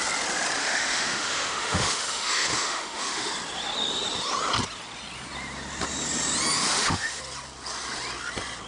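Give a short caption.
Several electric RC cars racing: their motors whine, rising and falling with the throttle, with a few sharp knocks as they hit things or land.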